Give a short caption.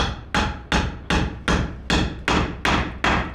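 Claw hammer driving nails into a wooden framing batten.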